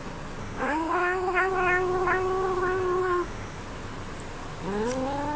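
Calico cat giving long, drawn-out meows: one of about two and a half seconds starting half a second in, rising at first then holding a steady pitch, and a second one rising near the end.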